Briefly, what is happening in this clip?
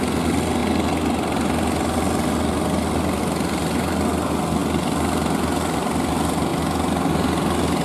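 Engines of wooden fishing boats running steadily as the boats motor past, a continuous low hum.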